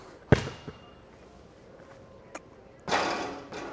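A basketball bounced once on the court floor about half a second in: a sharp slap that rings through the large hall, followed by a fainter tap. Near the end comes a short burst of rushing noise as the free throw goes up.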